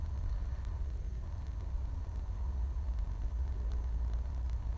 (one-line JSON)
{"title": "Poznan, Mateckiego Street, bathroom - water static", "date": "2012-10-27 21:10:00", "description": "a weak flux of water hitting the sink. mics placed millimeters from the hitting point. water continuously hitting the surface of the sink creates beautiful, intricate static sounds.", "latitude": "52.46", "longitude": "16.90", "altitude": "97", "timezone": "Europe/Warsaw"}